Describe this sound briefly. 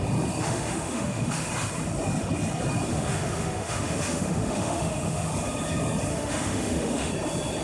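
Industrial jujube washing line running: wash water churning and hissing as air bubbles through it around the dates, over a steady mechanical drone from the machine and its mesh conveyor. There are a couple of brief knocks.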